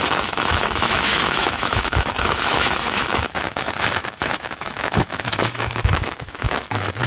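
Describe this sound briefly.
Thin plastic bag crinkling and rustling as it is handled, with scattered short clicks and knocks.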